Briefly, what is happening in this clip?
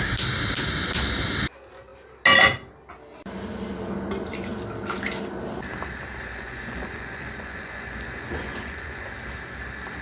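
Water boiling hard in a small saucepan holding three eggs over a gas burner.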